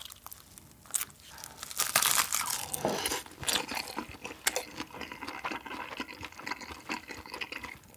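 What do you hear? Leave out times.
Close-miked eating and food-handling sounds: a plastic packet of seasoned laver crinkling and dry seaweed crunching, with a spoon clinking and scraping in a ceramic bowl of rice and soft chewing. There are several louder stretches of crackling.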